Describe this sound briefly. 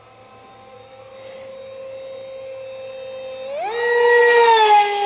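An electric park jet's brushless motor (GepRC 2306, 2750 kV on 4S) spinning a 6x3 prop makes a thin, high whine.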